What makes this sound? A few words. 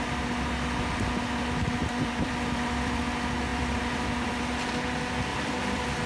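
concrete mixer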